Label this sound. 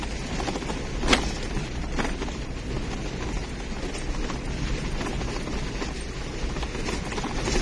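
car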